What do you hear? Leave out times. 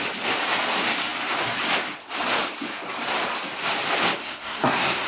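Clear plastic packaging bags rustling and crinkling as a vacuum cleaner and its parts are unwrapped and pulled from a cardboard box, with occasional knocks as parts are handled and set down.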